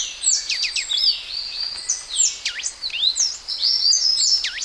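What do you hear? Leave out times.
Forest birds calling with many short, sweeping chirps, overlapping each other.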